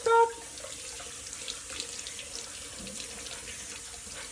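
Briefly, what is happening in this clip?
Kitchen tap running steadily as hands are washed under it with dish soap.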